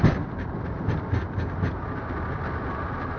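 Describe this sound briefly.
Boeing 777 rolling down the runway just after touchdown, heard from the cockpit as a steady rumble of wheels and engines.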